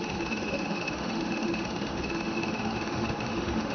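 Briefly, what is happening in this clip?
Steady machinery hum inside a small submersible's cabin, with a faint, rapidly pulsing high tone over it.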